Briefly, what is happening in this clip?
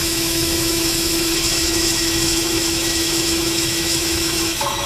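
Electric drive motor spinning a bicycle rear wheel through a Shimano Nexus 3-speed internal-gear hub on a bench test. It has just spun up and runs at a steady speed with a constant high whine.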